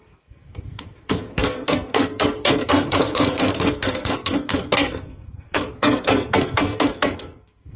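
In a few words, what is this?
hammer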